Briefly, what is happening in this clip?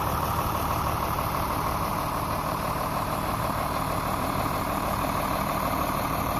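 Fendt Favorit 514 C tractor's six-cylinder turbo diesel engine idling steadily, heard close up.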